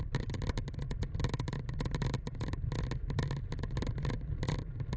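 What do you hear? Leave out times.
Mountain bike being ridden, heard from a camera mounted on the bike: steady wind rumble on the microphone with rapid rattling knocks over rough ground.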